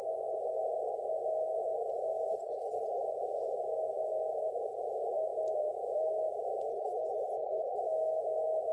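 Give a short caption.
Shortwave receiver audio of a weak CW (Morse) beacon: the keyed tone of dots and dashes sits just above a band of static squeezed through a narrow 450 Hz filter.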